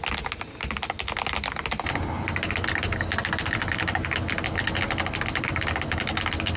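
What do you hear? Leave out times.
Fast typing on a CIY Tester68 mechanical keyboard with lubed Akko Matcha Green Pro V3 switches, tempest and PE foam mods and XDA keycaps, recorded through an iPad Pro microphone.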